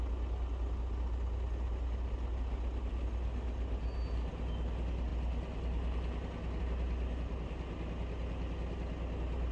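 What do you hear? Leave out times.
Heavy diesel engine of earthmoving machinery running under load, with a rumbling low note.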